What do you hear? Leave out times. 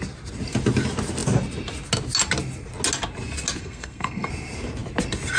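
Irregular light metal clicks and clinks as a Honda Civic alternator is worked by hand up into its adjustment bracket, the loose alternator and bracket tapping together.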